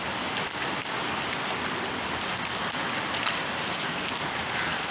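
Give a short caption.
Gray squirrel feeding on sunflower seeds close to the microphone: irregular light clicks and crackles of seeds and shells being handled and shifted, over a steady faint hiss.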